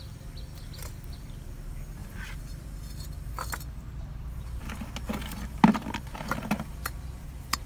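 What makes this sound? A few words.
snails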